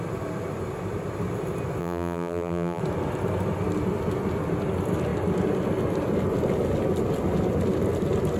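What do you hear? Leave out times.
Russell Hobbs stainless-steel electric kettle heating water: a steady rushing noise that grows louder as the water nears the boil.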